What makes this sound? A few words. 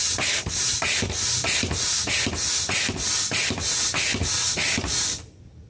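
air pump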